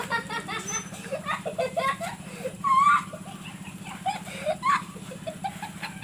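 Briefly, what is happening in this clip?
Children laughing hard in quick repeated peals, over a steady low hum.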